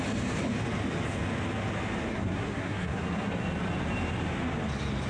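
Scania K280UB bus on the move: its diesel engine runs with a steady low drone over continuous road and body noise.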